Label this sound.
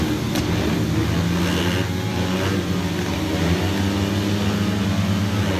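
motorcycle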